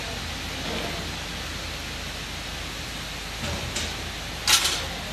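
Metal engine parts handled during a V8 teardown: a short clatter of metal just after the start and a sharper metallic clink near the end, with a smaller knock shortly before it.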